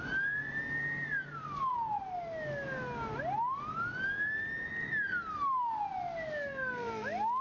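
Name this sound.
siren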